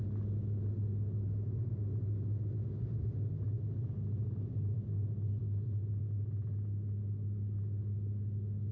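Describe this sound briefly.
Cabin noise of a De Havilland Canada Dash 8 Q400 turboprop at takeoff power: a loud, steady, deep propeller drone over a rumble of engine, airflow and tyres as the airliner rolls down the runway, lifts off and climbs.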